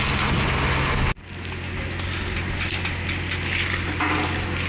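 Welding crackle and hiss at the excavator's steel boom mount over a low engine hum, cutting off abruptly about a second in. Then a quieter steady low hum with a few light knocks and clinks as steel pipes are handled against a pole.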